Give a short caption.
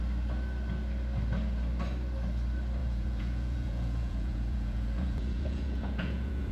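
Hitachi ZX110MF excavator's diesel engine running steadily while the machine travels on its tracks.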